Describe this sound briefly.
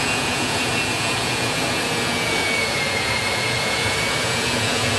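Sunnen line hone's electric drive spinning a honing mandrel through a six-bolt 4G63 block's main bearing housing bores: a steady high whine.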